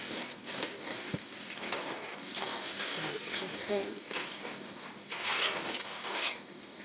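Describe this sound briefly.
Plastic trash bags crinkling and rustling as hands rummage through a dumpster, in several long bursts with small clinks and knocks.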